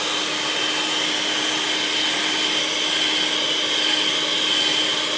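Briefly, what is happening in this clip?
Electric mixer running steadily, beating heavy cream and sweetened condensed milk to stiff peaks for an ice cream base. It makes an even motor whine with a steady low hum and no breaks.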